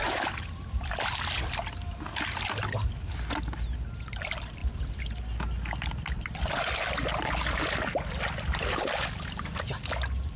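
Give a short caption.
Shallow muddy water splashing and sloshing as a person wades through it and works his hands in it, in irregular bursts with sharp splashy clicks.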